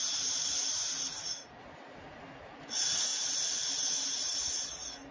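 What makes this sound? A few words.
laser welder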